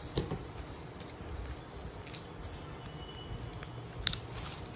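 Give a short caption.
Handling noises from unboxing an aluminium laptop: about five scattered knocks and taps as the MacBook Air and its packaging are picked up, set down and turned over, with light rustling of the packaging in between.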